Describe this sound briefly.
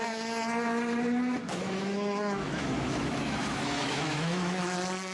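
Rally car engines held at high revs through a tight corner, with a steady, loud note.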